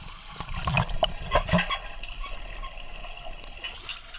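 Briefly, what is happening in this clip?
Freestyle swimming strokes heard from underwater.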